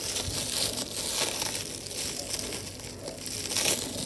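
Rabbit chewing a piece of frozen banana right at the microphone: a continuous crackly crunching.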